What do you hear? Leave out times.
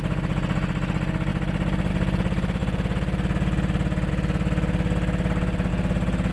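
Holder garden tractor's 12 hp Sachs two-stroke diesel running steadily under way, a fast, even engine beat.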